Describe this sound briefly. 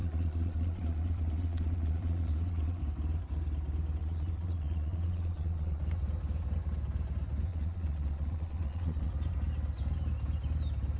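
SMC Quadzilla CBT-250 ATV's 250 cc engine idling steadily, the quad standing still.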